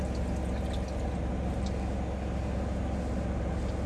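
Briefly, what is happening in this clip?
Water trickling and pouring in a portable twin-tub washer as wet, rinsed laundry is handled, over a steady low machine hum.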